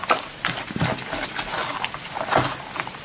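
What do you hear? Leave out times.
Slime full of paper squares and sequins being stirred with a plastic spoon: a crinkly rustle of the dry pieces that fades as they are worked in, with many wet squelches and clicks of the spoon against the bowl.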